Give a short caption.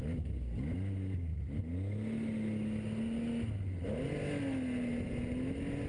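Yamaha four-stroke snowmobile engine under way, its pitch rising and falling as the throttle is worked on and off.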